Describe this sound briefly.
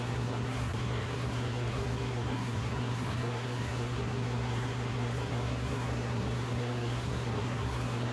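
Steady low mechanical hum, like a running ventilation fan, with a few faint steady tones above it.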